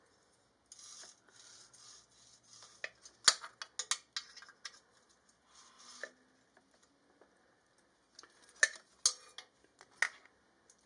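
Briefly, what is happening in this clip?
An Allen key clinking and scraping in a rusty exhaust header bolt on a Suzuki Hayabusa as the bolt is turned out. It is a run of sharp metallic clicks and short scrapes. The bolt is almost finger tight, so it comes undone with no strain.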